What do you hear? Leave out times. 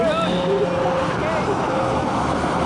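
A 2012 Volkswagen GTI with an APR Stage 1 tune and Magnaflow cat-back exhaust, lapping the racetrack, heard from a distance.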